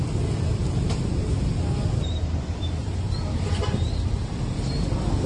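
Steady street traffic noise: motorbikes and cars running past, with a deep, continuous rumble.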